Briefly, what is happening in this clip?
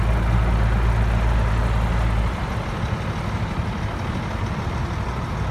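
Loaded heavy diesel dump trucks driving past one after another, engines running under load.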